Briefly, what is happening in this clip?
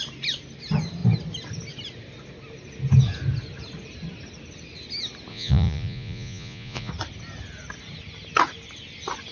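Small birds chirping and twittering in quick, scattered calls, with occasional short low calls in between.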